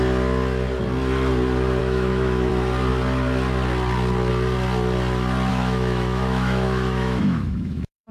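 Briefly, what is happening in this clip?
ATV engine running hard under load while churning through deep mud.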